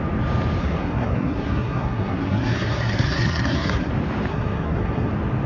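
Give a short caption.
Distant road traffic: a steady low hum of vehicles.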